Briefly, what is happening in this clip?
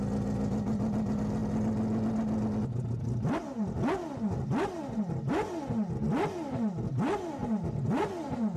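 Mazda 787B's four-rotor R26B Wankel rotary engine running and being blipped by hand.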